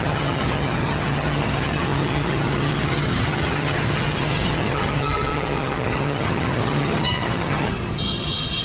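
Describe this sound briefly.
Road traffic.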